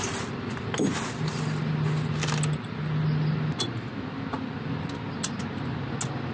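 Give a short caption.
Small metal parts clicking and clinking as they are handled.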